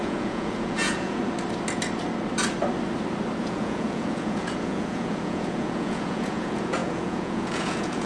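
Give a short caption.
Bauer GB 50 low-headroom hydraulic grab rig running steadily, with scattered sharp metallic clanks and knocks.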